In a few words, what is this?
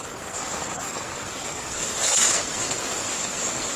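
background hiss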